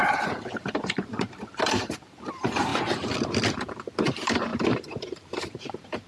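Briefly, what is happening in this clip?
Hard plastic dashboard trim being wiggled and pushed into place by hand: scattered sharp clicks and knocks of plastic with light rustling between them.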